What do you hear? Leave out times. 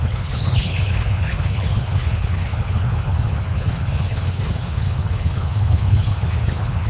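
Insects buzzing in a steady high-pitched drone.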